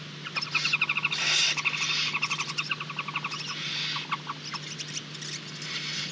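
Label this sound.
barn owl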